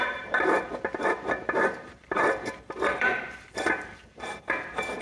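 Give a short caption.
Steel parts of a Mercedes G W463 transfer case's high/low selector mechanism clicking and clinking as the selector is turned and handled by hand.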